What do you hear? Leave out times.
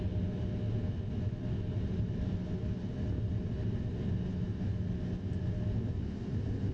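Cabin noise of an Embraer E190 airliner on its takeoff run: a steady, loud rumble from its twin GE CF34-10E turbofan engines and the rolling wheels.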